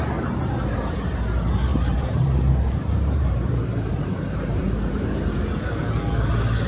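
City street traffic: a city bus pulls past close by, followed by a few motor scooters, with the steady hum of engines and tyres on the road.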